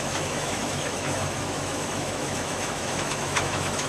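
Dry-erase marker writing a word on a whiteboard, a few faint short strokes over a steady background hum.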